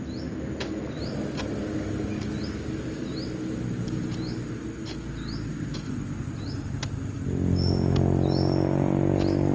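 A hoe chopping into soil in repeated strokes, heard as sharp knocks every second or so, over a short rising chirp that repeats about once a second and a steady high insect drone. A steady engine hum underneath comes up loud about seven and a half seconds in.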